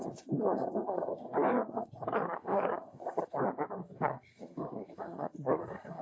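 Riding noise from a scooter moving along a concrete promenade: rumbling and buffeting that comes in quick, irregular bursts, typical of wind hitting the phone's microphone together with wheel noise.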